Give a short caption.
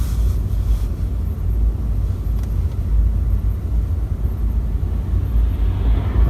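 Low, steady rumble of autorack freight cars rolling past.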